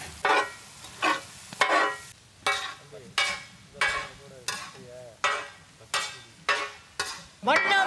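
A long wooden spatula scraping and tossing vegetables on a large shallow iron pan, a sharp scrape about every three quarters of a second over a faint sizzle of stir-frying. A voice starts near the end.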